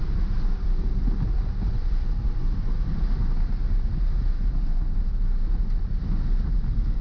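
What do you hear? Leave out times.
Ford Fiesta ST's turbocharged 1.6-litre four-cylinder, heard from inside the cabin on track, revving hard under acceleration.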